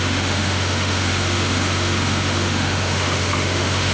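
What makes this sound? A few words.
car engine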